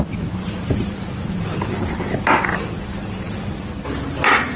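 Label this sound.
vegetable peeler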